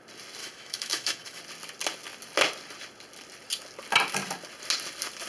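Plastic bubble wrap being pulled and unwrapped by hand: irregular crinkling and crackling, with a few sharp snaps.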